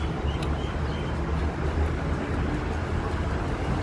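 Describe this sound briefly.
Steady low rumble of an engine running.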